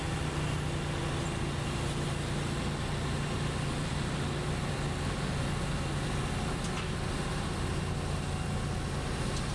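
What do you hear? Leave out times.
Pushback tug's engine running steadily as it pushes an Airbus A320neo airliner backwards, mixed with a steady hum and whine from the aircraft.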